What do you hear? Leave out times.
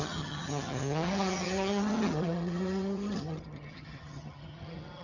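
Rally car engines at full throttle as the cars pass on the stage, heard in several short cuts.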